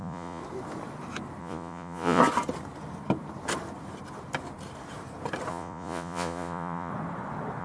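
Knocks and clanks of metal on the footplate of a Ransomes traction engine as its fire is tended, loudest about two seconds in, over a steady low rumble.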